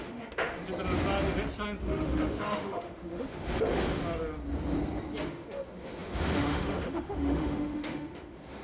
Het Jonge Schaap is the wooden wind powered sawmill, located in the Zaanse Schans, in the municipality of Zaanstad. The original mill was built in 1680 and demolished in 1942. In 2007, a replica of the mill at between the mills "De Zoeker" and "De Bonte Hen" was built. The velocity of the saw depends on the wind. It was rather mild weather.